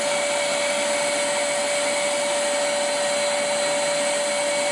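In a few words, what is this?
vacuum cleaner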